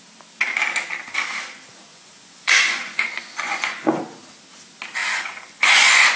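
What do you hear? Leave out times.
Walnut shell halves slid and shuffled across a wooden tabletop.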